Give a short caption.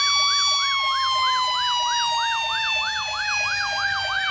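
Fire engine sirens.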